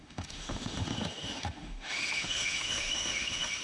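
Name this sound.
fishing reel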